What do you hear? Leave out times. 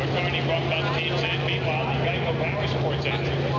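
Drag racing cars at a dragstrip.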